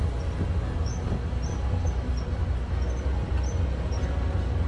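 A vehicle driving along a paved road: a steady low rumble of engine and road noise, with faint short bird chirps now and then.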